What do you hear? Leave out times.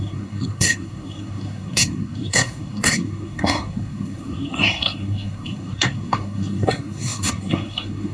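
Close-up eating sounds of a person eating instant noodles: many short wet mouth clicks and smacks while chewing.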